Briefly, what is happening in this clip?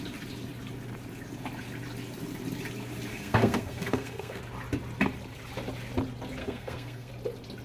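Top-loading washing machine spinning out its load: a steady motor hum with water rushing as it drains.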